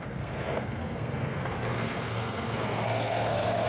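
Skateboard wheels rolling over rough asphalt, a steady rumbling rush that grows louder as the rider approaches, strongest near the end.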